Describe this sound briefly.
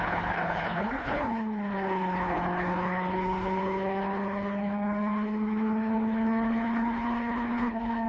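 Toyota AE86 drift car's engine, heard from inside the cabin, revving hard through a drift lap. The pitch holds high, drops away and climbs again with the throttle.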